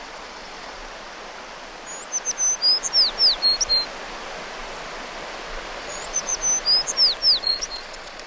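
A songbird singing a short phrase of quick descending whistled notes, twice, about four seconds apart, over a steady outdoor hiss that fades away near the end.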